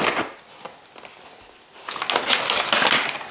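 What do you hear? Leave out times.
Aluminum foil and butcher paper wraps crinkling and rustling as they are pulled open from around cooked racks of ribs.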